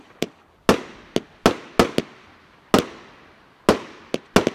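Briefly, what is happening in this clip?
Consumer firework cake (.38 Special) firing a rapid run of sharp shots.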